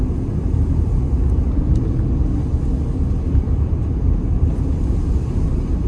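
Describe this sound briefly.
Car driving along a forest road, heard from inside the cabin.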